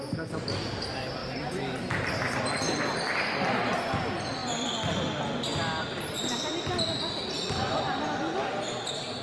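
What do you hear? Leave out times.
Basketball game sounds in a sports hall: a ball bouncing on the court, many short high sneaker squeaks on the floor, and players' and coaches' voices calling out.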